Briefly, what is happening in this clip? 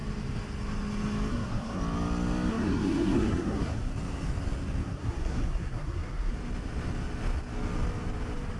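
2021 Aprilia Tuono V4 Factory's 1077cc 65-degree V4 engine pulling hard.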